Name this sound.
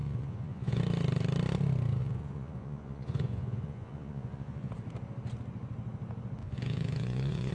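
minibike engine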